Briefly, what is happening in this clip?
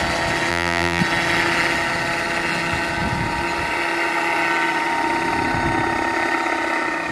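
Radio-controlled scale model of a Bell UH-1 helicopter running, its motor and rotor making a steady whine with several held tones over a rushing noise, getting louder as the model comes closer.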